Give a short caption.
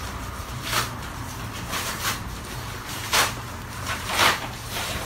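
Two papillon dogs eating kibble from their bowls.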